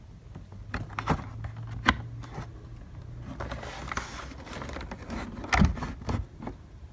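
Handling noise around the back of a router: a few light, sharp clicks and some rustling as the plugged-in power and Ethernet cables are handled, over a faint steady low hum.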